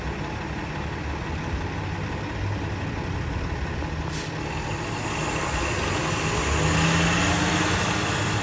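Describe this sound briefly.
City transit bus engine idling steadily in traffic.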